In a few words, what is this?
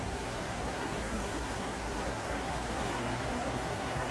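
road traffic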